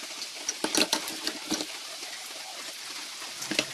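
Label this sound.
hammer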